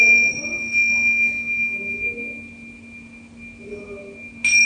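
A small hand-held metal chime is struck and gives one clear, high ringing tone that fades slowly. It is struck again near the end. A faint low steady hum runs beneath it.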